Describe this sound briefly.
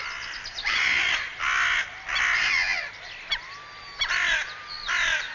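Hooded crows cawing.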